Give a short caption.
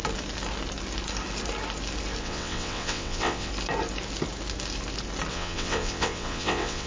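Butter melting and faintly sizzling in a nonstick frying pan, stirred with a spoon that scrapes and taps against the pan now and then.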